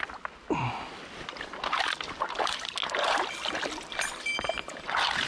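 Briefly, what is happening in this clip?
Shallow river water sloshing and splashing at a rocky bank in irregular surges, with a few sharp clicks.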